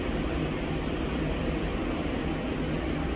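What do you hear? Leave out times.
Boat engine running steadily, with the rush of wind and water.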